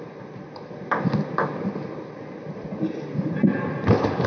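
Table tennis ball clicking off the bats and table: two sharp clicks about a second in, a loud crack a little over three and a half seconds in, then a quick run of clicks as the rally goes on near the end.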